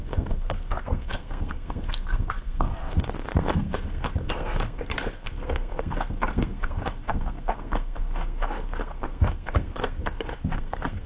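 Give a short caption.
Close-miked biting and chewing of a frozen ice-cream bar with a hard blue coating: a dense run of crisp cracks and crunches as the shell breaks.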